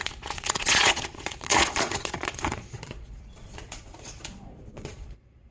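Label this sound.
card pack wrapper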